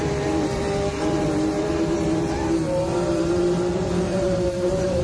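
Turbocharged Can-Am side-by-side's engine running steadily under throttle, heard from inside the open cabin; its note dips briefly about two and a half seconds in, then holds steady again.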